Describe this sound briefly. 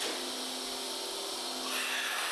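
Steady machinery hum and hiss of an underground railway platform.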